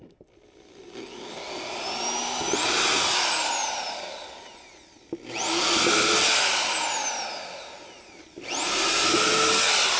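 Corded electric drill boring holes through a plastic tote lid, three times over. On each run the motor's whine rises quickly to a high pitch and then winds down slowly; the first run comes up more gradually.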